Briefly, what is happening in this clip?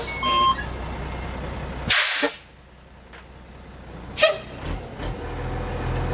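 Diesel dump truck: a few short beeps.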